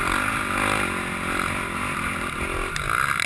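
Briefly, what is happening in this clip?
Sport quad (ATV) engine heard on board at speed, its pitch rising and falling over and over as the throttle opens and closes, over a constant rushing noise and occasional knocks from the rough dirt track.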